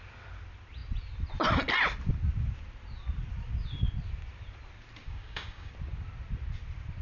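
A short, loud, cough-like double blast of breath about a second in, followed by a couple of faint clicks.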